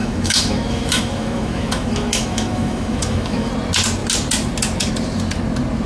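Plastic clicks and crinkles from a one-gallon zip-top bag as its zipper seal is pinched shut along the track, with a quick cluster of clicks about three and a half seconds in. A low steady hum runs underneath.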